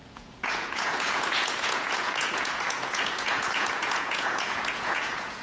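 Audience applauding, starting suddenly just under a second in and dying away near the end.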